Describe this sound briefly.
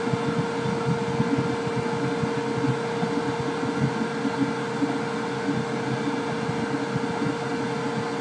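Electric appliance motor running steadily: an even rushing drone with a constant mid-pitched hum and some uneven low rumbling underneath.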